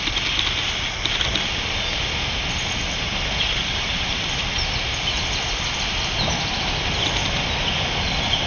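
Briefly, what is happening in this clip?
Outdoor ambience: repeated high-pitched chirps and short trills over a steady hiss.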